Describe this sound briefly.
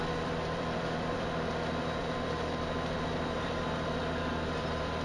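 Dennis Dragon bus with its Cummins LTA10 diesel engine running steadily at cruising speed, heard from inside the passenger deck, with low road rumble. A few brief knocks.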